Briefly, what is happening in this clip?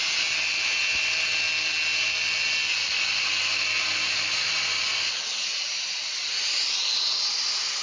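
Handheld angle grinder with a cutting disc slicing through mild steel sheet: a loud, continuous high-pitched grinding with the motor's steady whine beneath.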